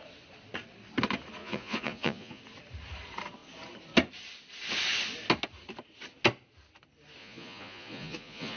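Plastic trunk trim panels being pressed and snapped back into place by hand: a run of sharp clicks and knocks with some rubbing and scraping. The loudest knocks come about four and six seconds in.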